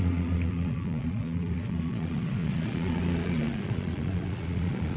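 Street traffic: a steady engine hum from vehicles on the road, shifting in pitch a couple of times as they pass.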